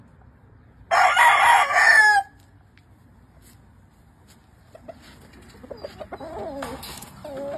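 A gamefowl rooster crows once, loud and about a second and a half long, starting about half a second in. Fainter chicken calls follow in the second half.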